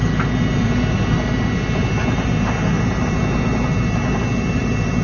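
JCB tracked excavator's diesel engine running steadily under load as the machine crawls up onto a truck trailer, a heavy low drone with a faint steady high whine above it.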